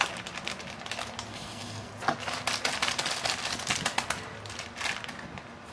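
Clear embossed plastic vacuum-seal bag crinkling and crackling in irregular bursts as a piece of beef rib inside is shaken and pushed down into it by hand.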